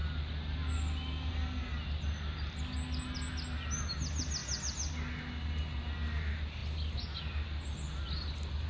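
Small songbirds chirping repeatedly, with a quick high trill about three and a half to four and a half seconds in, over a steady low rumble.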